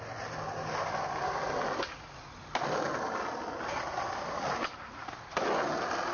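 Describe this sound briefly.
Skateboard wheels rolling on rough concrete and asphalt, with sharp clacks of the board now and then.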